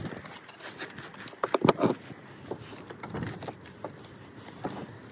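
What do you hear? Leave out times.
Gloved hands working lead step flashing against brickwork: irregular scrapes, taps and knocks of the soft sheet lead on brick and roof tiles, with a few sharper knocks scattered through.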